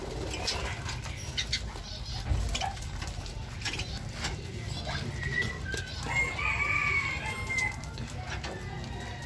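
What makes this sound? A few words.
budgerigar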